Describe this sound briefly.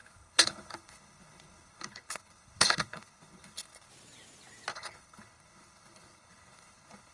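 Cant hook's steel hook biting into an oak log and the log knocking against wood as it is levered and rolled: a series of sharp knocks at irregular intervals.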